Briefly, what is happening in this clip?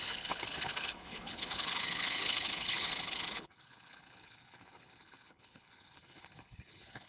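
Brass lighter case parts being wet-sanded by hand with P800 waterproof sandpaper and soapy water.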